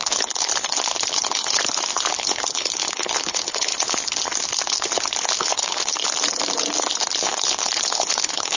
Kuktiškės, Lithuania, water dripping
sunny day, snow is melting on the roof, water dripping on the ground